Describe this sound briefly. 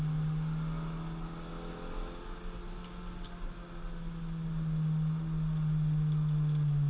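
An Audi TT's engine running hard on a race track, heard from inside the cabin.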